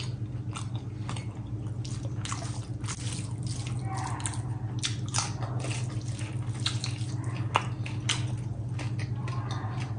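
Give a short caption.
Close-miked wet chewing and lip-smacking of a mouthful of rice and curry, with fingers squishing and mixing rice and curry on a steel plate, in many short clicks and smacks over a steady low hum.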